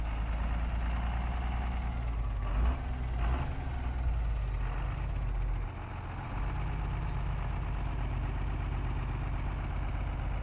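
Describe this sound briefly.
Laden heavy truck's diesel engine working hard.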